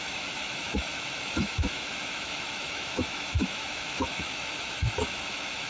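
About ten soft, dull thumps at irregular intervals, typical of mouse clicks and key presses picked up through the desk by the microphone, over a steady microphone hiss.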